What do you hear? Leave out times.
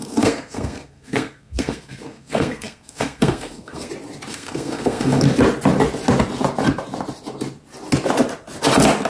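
Cardboard box being opened by hand: irregular scraping and rustling as the lid's tabbed flaps are worked free and the lid lifted, with a few sharper knocks.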